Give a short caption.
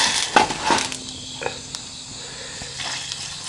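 Steady chorus of crickets, with scattered clinks and knocks of a utensil against a cooking pot.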